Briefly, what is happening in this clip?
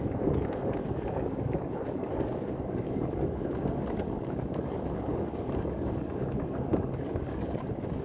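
Golf cart driving along a snow-covered road.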